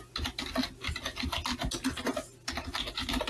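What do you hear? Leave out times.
Typing on a computer keyboard.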